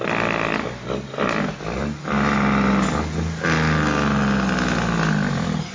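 Leyland truck's Cummins L10 diesel engine, heard from inside the cab, pulling and revving up through the gears of its Spicer 10-speed gearbox, the engine note dipping briefly at each shift and climbing again.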